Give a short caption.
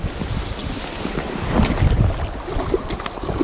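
Wind buffeting the camera microphone over the sound of moving river water.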